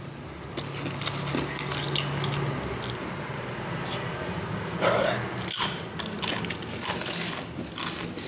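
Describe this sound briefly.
Doritos tortilla chips being bitten and chewed, with scattered crunching and a few louder sharp cracks.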